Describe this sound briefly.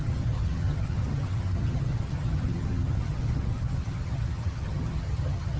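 Steady rain with rumbles of thunder.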